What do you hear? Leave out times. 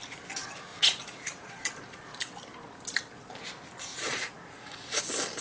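A person biting into and chewing a fried chicken burger.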